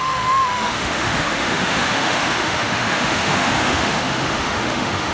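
Small waves breaking and washing up onto a sandy beach, a steady surf hiss that fades in at the start.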